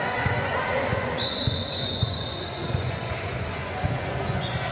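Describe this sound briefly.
Basketball being dribbled and bouncing on a hardwood court during a game, with players' and spectators' voices, all echoing in a large gym.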